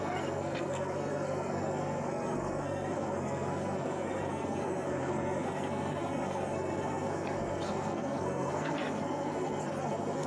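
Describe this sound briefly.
Diesel engines of a backhoe loader and a tractor running steadily at an even, unchanging pitch.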